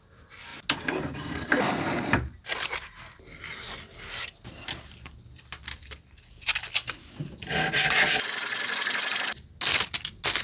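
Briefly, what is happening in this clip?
Small hand-held sharpening stone rubbed back and forth on the carbon-steel blade of a yanagiba sashimi knife, in irregular runs of strokes with pauses.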